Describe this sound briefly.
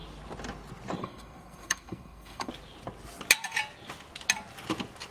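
Irregular metallic clicks and clinks of a wrench on the drive-belt tensioner pulley's bolt as the pulley is fitted and tightened.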